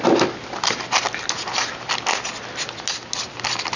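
Small clicks and scrapes of a weapon-mounted flashlight's head being screwed back onto its body by hand, the threads and parts rubbing and ticking irregularly.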